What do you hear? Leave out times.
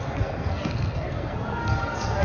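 A basketball being dribbled on a hardwood gym floor during play: repeated bounces throughout, amid shouting and chatter from players and spectators echoing in a large gym.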